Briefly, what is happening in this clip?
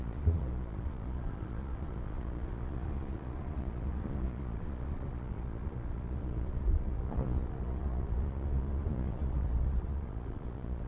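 Street ambience.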